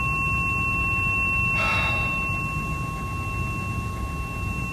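Tuning fork, struck on a rubber activator puck just before, ringing on faintly with two steady high tones. About two seconds in, a person breathes out audibly.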